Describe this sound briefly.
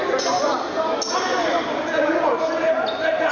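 Overlapping chatter of players and spectators echoing in a gymnasium, with a basketball bouncing on the hardwood floor now and then.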